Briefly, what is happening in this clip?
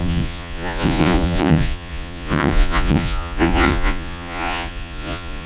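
Chef's knife sawing through raw beef chuck on a plastic cutting board.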